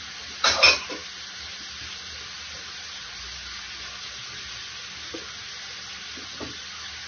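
Mushrooms and beef sizzling steadily in a hot skillet, with two sharp clatters about half a second in.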